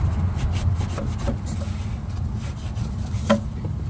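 A shop rag rubbing against the engine's thermostat-housing mating surface as it is wiped clean, with a few light clicks and a sharper tick a little before the end, over a faint low hum.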